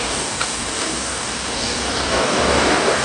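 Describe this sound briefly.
Hand wrench working on a suspension wishbone bolt.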